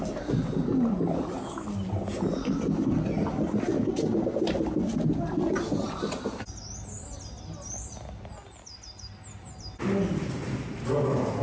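Indistinct chatter of visitors, adults and children, with no clear words. About six seconds in it gives way to a quieter stretch of quick, high-pitched chirping calls, and the chatter returns near the end.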